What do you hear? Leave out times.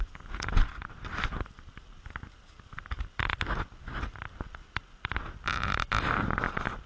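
Footsteps and scuffing of a hiker walking a rocky dirt trail, with irregular rustles and knocks close to the microphone.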